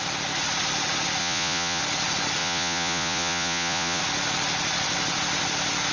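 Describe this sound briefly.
Sawmill band saw running steadily as its blade rips lengthwise through a trembesi (rain tree) log, with a constant machine drone under the hiss of the cut.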